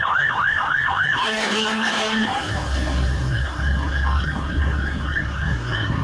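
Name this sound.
fire engine siren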